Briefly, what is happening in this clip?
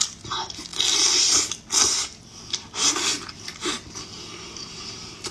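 Close-up eating sounds of a person biting, chewing and sucking meat off cola-braised chicken wings: a run of wet smacks and clicks with several longer, louder noisy bursts.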